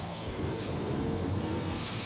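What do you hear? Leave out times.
Steady spray of water washing out the inside of a grill.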